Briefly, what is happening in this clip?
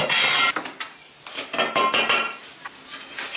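Mason's trowel scraping and clinking on a concrete screed floor as wet screed is dropped into a drilled hole and smoothed flush.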